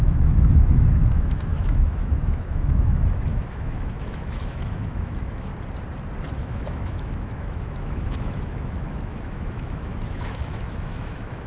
Wasted
‘‘A useful thing that is not being used is wasted. As soon as it is used or not useful it becomes no waste and a thing on its own. When a useless thing is being used anyway it creates a new waste.’’